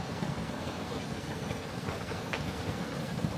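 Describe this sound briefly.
River cobblestones and crushed coal pouring through a barge's unloading opening: a steady, dense clatter of stones knocking and sliding over one another.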